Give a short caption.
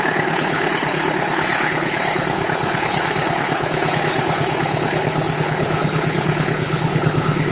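CC 204 diesel-electric locomotive hauling a passenger train, its engine drone growing steadily louder as it approaches.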